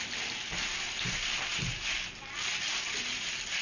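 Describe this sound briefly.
Hot oil sizzling in a frying pan as patties of rice porridge and duck-egg batter fry.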